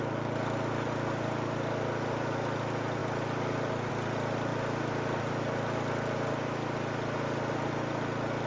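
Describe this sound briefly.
Small single-cylinder snowblower engine running at a steady speed, spinning its bare crankshaft while emery cloth is held against the shaft to polish it.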